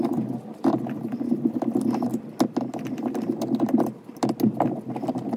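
Screwdriver working the top-cover screws out of a Solex 34 PICT-4 carburetor: a fast, irregular run of small metallic clicks and scrapes, played sped up.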